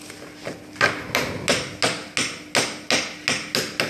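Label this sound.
parrot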